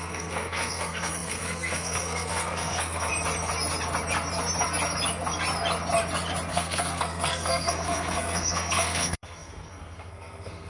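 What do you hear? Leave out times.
Komatsu crawler bulldozer's diesel engine running steadily, with its steel tracks clanking and squealing and stones crunching as the blade pushes a load of rock and soil.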